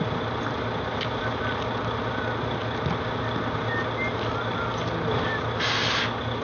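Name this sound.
bus engine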